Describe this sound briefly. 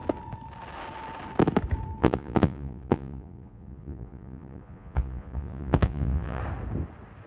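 Aerial fireworks shells bursting.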